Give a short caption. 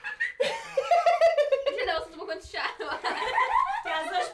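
A man laughing helplessly and crying out while being tickled, with other voices around him.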